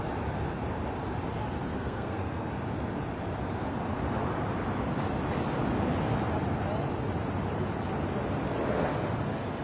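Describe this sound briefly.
Tram running along street rails, with a few sharp knocks from the wheels on the track.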